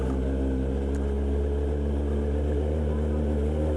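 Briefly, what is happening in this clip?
Kawasaki ZX-10R's inline-four engine through an SC-Project exhaust, running loud at steady revs while riding.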